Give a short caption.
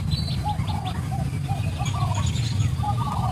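Birds calling outdoors.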